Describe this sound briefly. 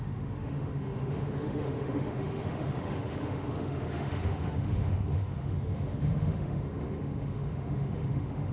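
Driverless Kelana Jaya line LRT train, a linear-motor train, running on elevated track, heard from inside the front of the car.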